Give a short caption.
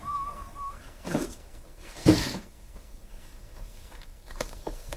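Shrink-wrapped trading-card hobby boxes being handled and slid against each other.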